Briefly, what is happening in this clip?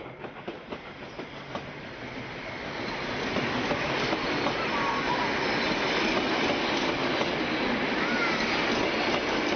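Victorian Railways K class 2-8-0 steam locomotive K183 approaching and passing, its exhaust beating in a quick, regular rhythm that grows louder.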